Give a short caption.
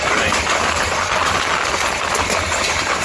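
Steady rushing, rattling noise of a moving vehicle, with many small clicks and knocks throughout.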